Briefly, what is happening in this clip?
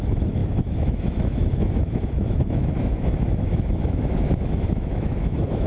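Steady wind rumble on the microphone of a camera mounted on a moving motorcycle, with road and riding noise beneath, unchanging throughout.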